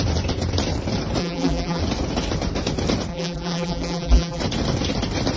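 Steady outdoor background noise: a low rumble with a fainter hiss above it, with no distinct events.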